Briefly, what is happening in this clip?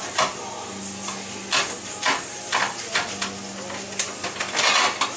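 Kitchen knife cutting fresh pineapple into chunks on a cutting board.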